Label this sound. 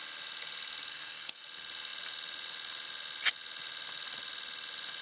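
fuel injector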